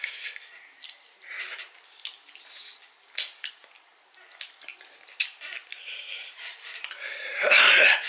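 A man's mouth noises while he eats ghost pepper peanuts: small clicks and smacks of chewing and the lips. There is one loud burst of breath about seven and a half seconds in.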